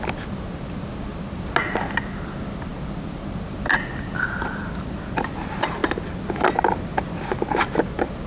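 Camera handling noise: scattered sharp clicks and knocks as the camera is picked up and repositioned over a tabletop, with the loudest knocks about two and six and a half seconds in.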